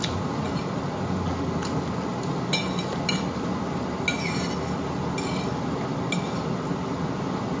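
A metal fork clinking and scraping against a dinner plate as food is picked up: a handful of light, separate clinks about a second apart.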